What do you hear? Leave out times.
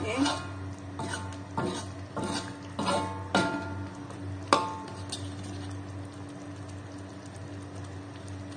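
Spatula stirring thick chili sambal in a wok, scraping and clinking against the pan in a run of strokes.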